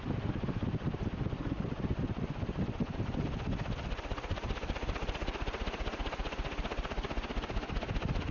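Canarm 56-inch industrial ceiling fan running at its top speed: a steady rush of moving air, with the fan's wind buffeting the microphone as a low, gusty rumble.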